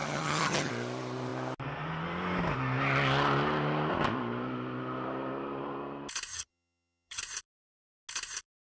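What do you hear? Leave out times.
Rally car engine revving hard and climbing through the gears as the car approaches and passes, its pitch rising and dropping back at each shift.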